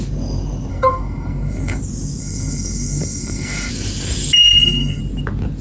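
Fingers handling a phone right at its microphone: a faint click, a high rubbing hiss, then a sharp tap about four and a half seconds in that rings briefly.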